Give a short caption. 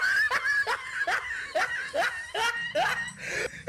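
A person screams.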